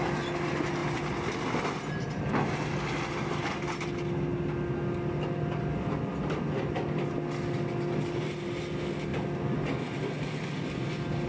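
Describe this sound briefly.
Kobelco excavator engine and hydraulics humming steadily while scrap metal clatters and crashes as its grab loads scrap into a hydraulic baling press.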